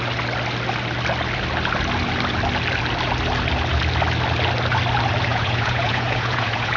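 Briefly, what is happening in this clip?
Garden pond fountain spraying and water trickling over a small stacked-stone waterfall: a steady splashing, babbling water sound.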